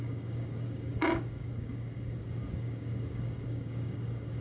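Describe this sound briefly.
Steady low mechanical hum, like a motor or appliance running.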